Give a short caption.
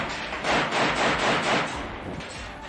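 Kalashnikov-type assault rifle firing on full automatic in two long bursts.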